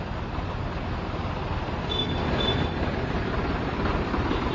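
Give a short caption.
Motor traffic on a flooded street: car and scooter engines running and tyres going through water, a steady rumble.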